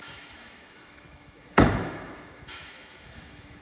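The front door of a 2019 BMW 3 Series saloon being shut, a single loud slam a little under two seconds in.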